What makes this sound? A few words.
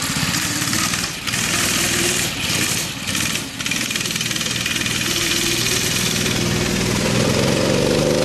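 go-kart engine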